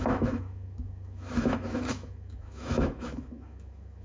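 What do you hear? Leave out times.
Chinese cleaver slicing through raw pork belly onto a wooden cutting board: about six unhurried cuts, each a short rasp ending in a knock on the board.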